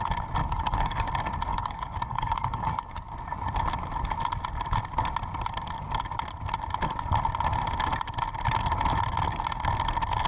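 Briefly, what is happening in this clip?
A bicycle ridden over a bumpy sandy forest dirt track: steady rumble with constant rattling and small knocks from the bike and its mounted camera, under a steady high hum.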